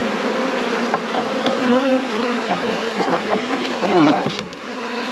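Honeybees buzzing steadily around an opened nuc hive as a bee-covered frame is lifted out for inspection. A single sharp click about four and a half seconds in.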